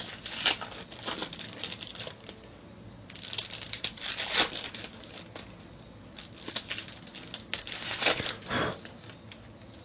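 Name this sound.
card pack wrapper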